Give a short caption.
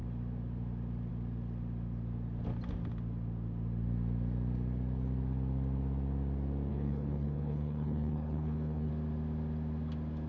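Mazda Roadster's four-cylinder engine running under way with road noise.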